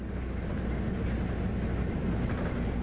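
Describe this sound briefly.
Scania K280UB bus under way, heard from inside: its 9.3-litre five-cylinder diesel engine drones steadily over a continuous road rumble.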